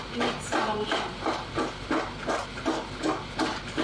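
Steamed vegetables being tossed again and again in a steamer basket: a short rattling knock about three times a second as the pieces land back in the pot.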